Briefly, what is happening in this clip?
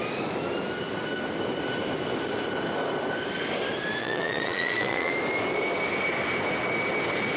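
Embraer E190's twin GE CF34 turbofans spooling up to take-off power.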